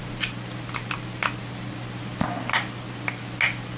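Small, faint plastic clicks as the halves of a 3D-printed camera case are worked apart by hand, a scattered handful of them with two sharper clicks near the end.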